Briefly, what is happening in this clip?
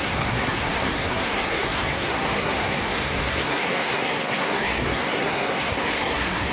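Heavy rain falling steadily, a dense even hiss with no thunder.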